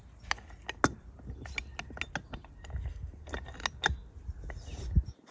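Afghan cast-aluminium pressure cauldron being clamped shut: metal clicking and clinking as the lid's clamp bar is seated and its screw is turned down by the handle. A low rumble under the clicks stops near the end, just after one louder click.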